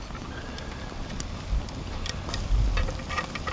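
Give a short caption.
Siberian log fire crackling.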